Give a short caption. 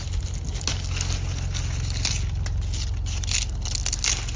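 Rustling and crinkling of fine garden netting and vine leaves as grape bunches are handled and picked, with scattered snaps and crackles.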